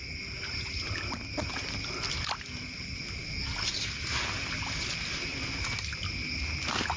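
Steady chorus of crickets, a constant high trill, with water sloshing and a few sharp splashes as someone wades through shallow water.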